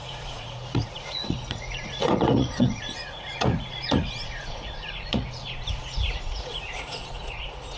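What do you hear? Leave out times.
Wooden stair treads being knocked and set into place.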